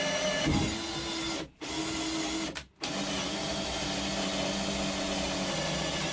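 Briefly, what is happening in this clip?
Einhell TE-CD 18/40 Li cordless drill driver running in first (low) gear, boring a hole in a wooden block with a drill bit: a steady motor whine.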